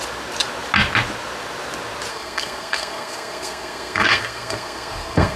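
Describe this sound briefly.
Round cardboard fortune cards being shuffled by hand and knocked on a wooden tabletop: scattered sharp clicks and taps.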